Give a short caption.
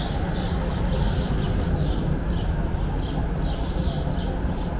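Small birds chirping in many short, quick notes, over a steady low rumble.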